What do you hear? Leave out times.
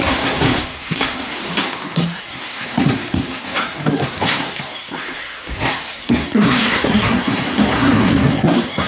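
A sealed cardboard shipping case being cut open and unpacked by hand.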